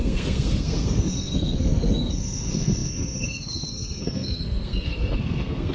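Steel wheels of a moving Jan Shatabdi Express passenger train squealing as it rounds a curve: several high, wavering squeals at once that fade out about five seconds in, over the low rumble of the coaches running.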